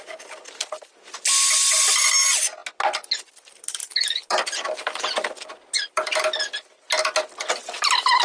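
Hand work on a vehicle's metal parts: irregular clicks, taps and light knocks. About one and a half seconds in there is a loud hissing rustle that lasts about a second, and near the end a run of short squeaks.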